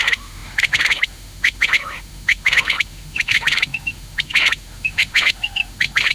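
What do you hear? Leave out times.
Loud recorded game-bird calls: short, sharp notes repeated rapidly and overlapping with hardly a break, a lure track for calling quail or partridge-type birds.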